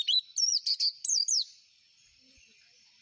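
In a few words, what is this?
white-eye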